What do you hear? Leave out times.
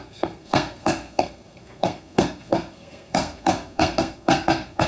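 Wooden drumsticks striking a rubber drum practice pad in a snare-drum exercise.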